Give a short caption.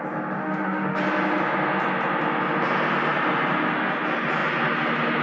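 Large hammered gong played continuously with a mallet.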